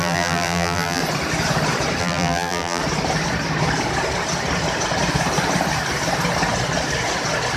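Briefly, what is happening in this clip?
A steady low mechanical hum over an even background noise, unchanging throughout.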